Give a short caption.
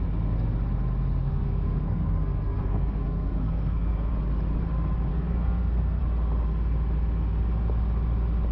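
Ram 1500 TRX's supercharged 6.2-litre V8 running at crawling speed, its pitch rising and falling several times as the throttle is eased on and off.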